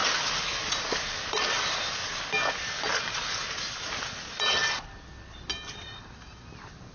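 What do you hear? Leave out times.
Food sizzling as it fries, with sharp clinks of a utensil being stirred against the pan.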